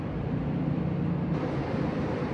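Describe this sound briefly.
Aria Express people-mover tram running, heard from inside the car: a steady rumble with a low motor hum.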